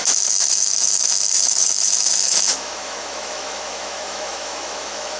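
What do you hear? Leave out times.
Electric arc welding on steel box section: two crackling weld runs.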